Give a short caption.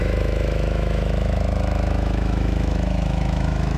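Small fishing boat's engine running steadily at low speed close by, a continuous mechanical drone with a fast, even firing pulse.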